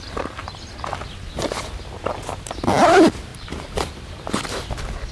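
Footsteps on an unpaved dirt road, uneven and fairly soft, with one louder, longer sound about two and a half seconds in.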